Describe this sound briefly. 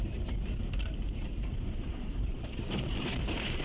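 Car on the road.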